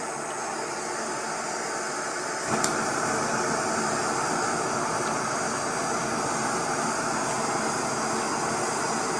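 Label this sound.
gas torch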